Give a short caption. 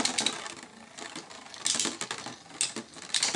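A Beyblade spinning top is ripped from its launcher by the ripcord.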